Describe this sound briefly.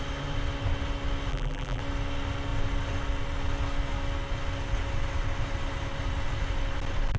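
Motor scooter engine under way with heavy wind rushing over the microphone.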